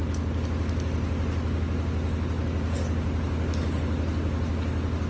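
Steady low hum at constant pitch, several even tones stacked low down, with no change in level; the kind of drone a running motor or electrical appliance in the room gives.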